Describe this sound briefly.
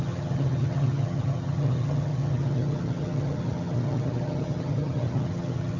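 Piper PA-31 Navajo's twin piston engines and propellers droning steadily inside the cabin on the landing approach.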